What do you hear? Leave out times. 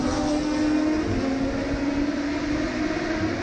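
Two superbikes racing past on the circuit, their engines at high revs.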